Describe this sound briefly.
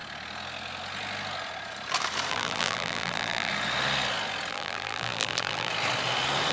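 Dacia Duster 4x4 engine working hard under load up a steep grassy slope.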